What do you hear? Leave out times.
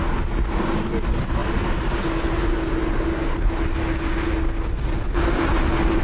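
Jet engines of a Boeing 787-9 airliner running as it taxis slowly onto the runway: a loud, steady noise with a heavy low rumble.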